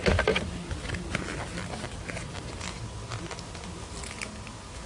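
Two quick knocks as a plastic trick-or-treat pail is set down, then faint crinkling and ticking of a paper sticker sheet as a sticker is peeled off.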